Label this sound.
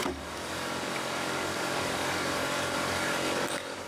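sewing machine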